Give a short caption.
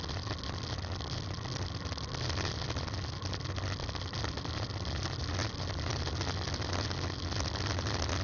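Wind buffeting on a bike-mounted camera's microphone while riding: a loud, steady low rumble with no breaks.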